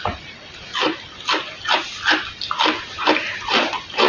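A person chewing a raw cucumber slice close to the microphone: repeated short crunches, about two a second, starting about a second in.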